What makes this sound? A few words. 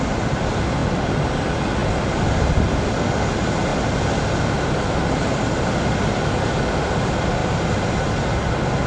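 ambient noise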